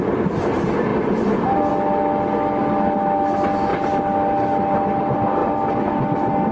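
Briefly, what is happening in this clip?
Diesel locomotive horn (WDM3A) sounding long blasts, a chord of several steady tones.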